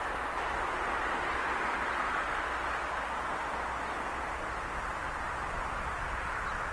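Distant 2M62U diesel locomotive with two-stroke 14D40 engines working under load as it pulls a loaded freight train away from a station: a steady drone with a low rumble, growing slightly louder near the end.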